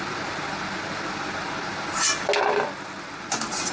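Slotted steel spatula knocking and scraping against a steel kadai as crisp deep-fried pastry cups are lifted out of the oil, over a steady hiss of frying oil. A few sharp, loud knocks come a little past halfway, with a smaller click near the end, as a cup is handled and dropped into a plastic bowl. The crisp knocks are the sign of well-fried, crunchy cups.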